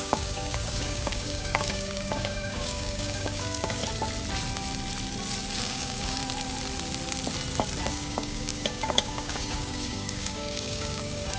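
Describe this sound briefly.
Chopped red onion and garlic sizzling in hot oil in a wok, stirred with a wooden spatula that clicks and scrapes against the pan now and then.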